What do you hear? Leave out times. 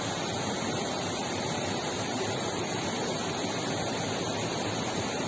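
Steady rushing of water from heavy rain and floodwater.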